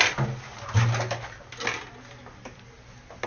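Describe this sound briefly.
Scattered short splashes of water and light knocks around a clogged squat toilet.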